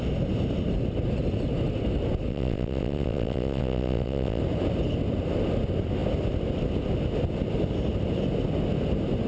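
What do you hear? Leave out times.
Lada 2105 rally car at speed, its engine and road noise a loud steady drone.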